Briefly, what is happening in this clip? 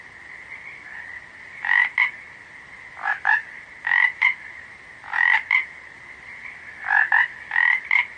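Frogs croaking.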